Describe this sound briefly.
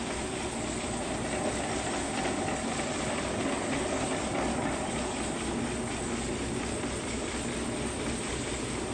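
Ashok Leyland 370 diesel engine running steadily with an even, rapid clatter, just restarted after its fuel-supply fault was fixed with a new filter and the air bled from the lines.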